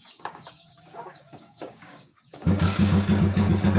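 A motorcycle engine starts running abruptly about two and a half seconds in, a loud, steady, fast-pulsing engine note. Before it, faint chicken clucking.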